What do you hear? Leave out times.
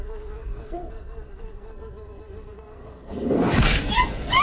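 Horror-film soundtrack.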